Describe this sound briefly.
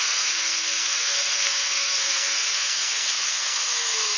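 Electric angle grinder spinning up and grinding the edge of a hardened steel lawnmower blade, with a steady high whine and a hissing grind.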